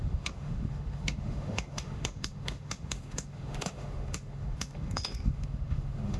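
Claw hammer knocking on the hard shells of bagungon snails to crack them open: a run of sharp, irregular knocks, several a second at times. A low steady rumble runs underneath.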